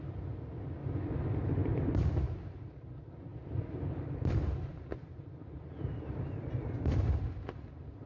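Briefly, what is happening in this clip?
Aerial fireworks closing barrage.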